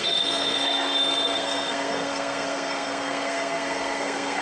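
Electric multiple-unit train humming steadily as it approaches, with a high electrical whine that fades out about two seconds in.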